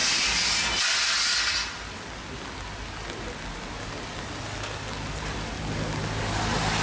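Car tyres hissing on a wet road as a car passes, the hiss stopping fairly abruptly about one and a half seconds in. Another vehicle's engine hum and wet-tyre hiss build up near the end.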